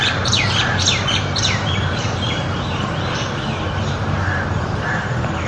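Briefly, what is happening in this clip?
Morning birds calling.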